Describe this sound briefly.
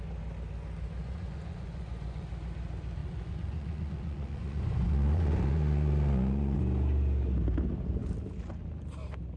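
Land Rover SUV engines working up a gravel hill track at low speed, with a steady engine note.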